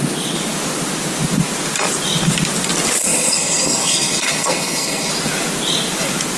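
A few sharp knocks and clicks, the loudest about one and a half seconds in, over a faint steady background hiss.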